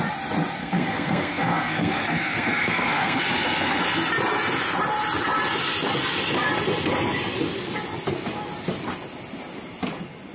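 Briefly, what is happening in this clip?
Steam locomotive hissing steam, with scattered clanks and knocks.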